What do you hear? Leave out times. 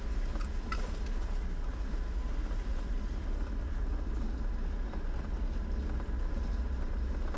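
A car driving, heard from inside the cabin: steady low engine and road rumble.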